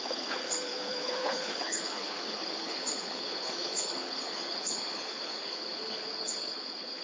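Tropical forest ambience: a steady high-pitched insect drone, with a short, sharp high chirp repeated roughly once a second and a few faint whistled bird notes in the background.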